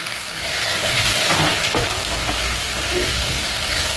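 Sliced onions and bell peppers sizzling steadily in a frying pan as a wooden spatula stirs them, with a few sharp knocks and scrapes of the spatula against the pan about a second and a half to two and a half seconds in.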